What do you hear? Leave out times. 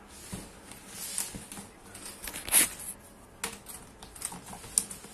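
A nylon square delivery backpack being handled: short scratchy rasps and rustles as its straps are pulled through their buckles, in irregular bursts.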